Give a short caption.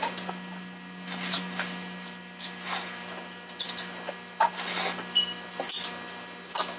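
Brass lamp-head parts clinking and scraping against metal as they are handled and turned during soldering, in scattered irregular knocks.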